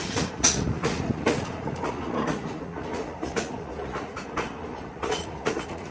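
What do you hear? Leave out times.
Passenger railroad car rolling along the track, heard from aboard: a steady rumble of wheels on rail with irregular clicks and clatters over joints.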